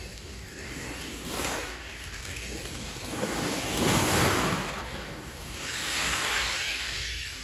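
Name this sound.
waves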